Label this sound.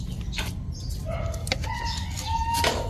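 rooster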